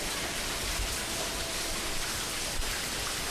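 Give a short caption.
Steady rain falling on brick paving and garden plants, with louder close drips and splashes now and then.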